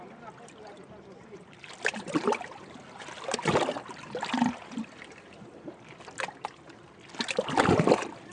C. Dos Calas, Benidorm, Alicante, Espagne - Benidorm - Espagne - Crique de Ti Ximo
Benidorm - Province d'Alicante - Espagne
Crique de Ti Ximo
Ambiance 1
ZOOM H6